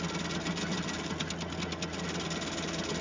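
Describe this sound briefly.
John Deere sub-compact tractor's three-cylinder diesel running steadily at working speed, driving a PTO-powered Baumalight 1P24 stump grinder whose cutting wheel is chewing into a tree stump.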